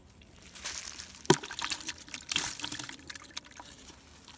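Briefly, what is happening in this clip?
A small caught fish thrashing in a plastic bucket with a little water, splashing in two spells.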